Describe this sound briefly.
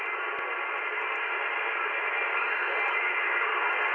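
AOR AR8600 communications receiver hissing with shortwave band noise through its speaker in upper-sideband mode, as it is tuned up from 2 MHz; the hiss gradually gets louder.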